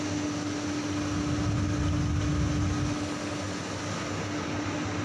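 Steady, loud mechanical drone of factory machinery with a constant hum running through it; a low rumble swells briefly around the middle.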